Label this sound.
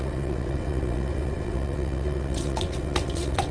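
squeeze bottle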